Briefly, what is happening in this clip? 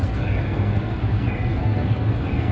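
Steady low hum.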